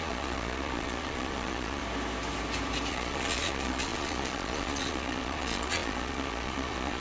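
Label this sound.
room hum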